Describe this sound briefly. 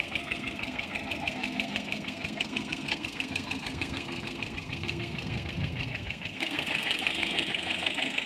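Old small tractor's diesel engine running slow and steady under load while hauling a trailer of sprayer tanks, its firing pulses clearly knocking.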